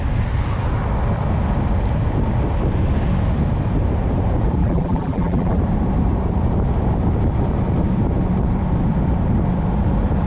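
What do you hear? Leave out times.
Motorcycle running at riding speed along a road, with heavy wind rushing over the microphone.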